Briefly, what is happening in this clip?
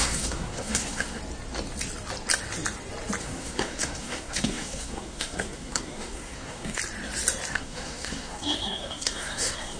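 Close-up eating sounds: chewing and mouth clicks of someone eating rice by hand, with soft squishing and taps as the fingers mix rice on a steel plate.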